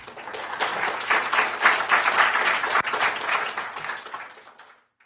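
Audience applauding: many hands clapping, swelling over the first second or so, then fading away and stopping about five seconds in.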